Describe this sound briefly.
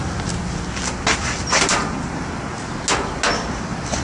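Wood fire burning hard inside a homemade ammo-can tent stove, giving irregular sharp pops and cracks, about eight of them, over a low steady hiss. The stove is getting a hard burn-off fire to cure it before first use.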